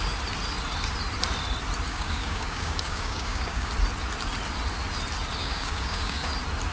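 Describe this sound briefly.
Steady forest ambience.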